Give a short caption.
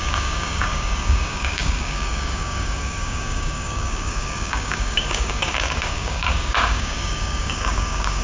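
Marbles rolling through the grooves and tunnels of a Cuboro wooden marble run, clicking and clacking irregularly as they drop and knock against the wooden blocks, some knocks ringing briefly.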